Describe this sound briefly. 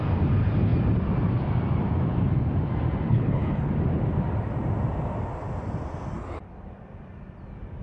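Boeing 747-400F freighter's jet engines on landing approach: loud, steady jet noise with a high whine that slowly drops in pitch as the aircraft passes.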